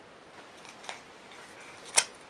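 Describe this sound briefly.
A cat biting and tearing at a scrap of crumpled paper: faint, sharp paper crackles and snips.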